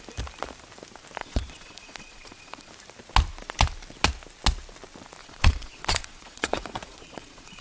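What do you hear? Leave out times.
Wooden baton striking the spine of a knife to split a stick for kindling: about a dozen sharp wooden knocks in two runs.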